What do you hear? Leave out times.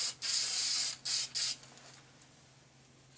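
Aerosol can of gasket sealant hissing in a series of short spray bursts as a gasket is coated, one longer burst among them.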